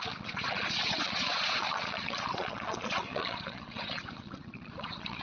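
Water splashing and sloshing as feet wade through shallow floodwater, loudest about one and a half seconds in, with a few sharp short splashes.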